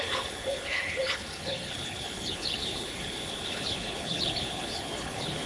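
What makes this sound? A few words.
animal calls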